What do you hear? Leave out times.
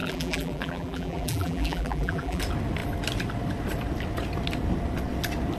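Cooked crab shells cracking and crunching as they are bitten and picked apart, with chewing and sucking at the meat. Many small sharp cracks come irregularly throughout.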